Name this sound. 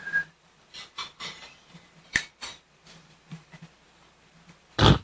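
household noises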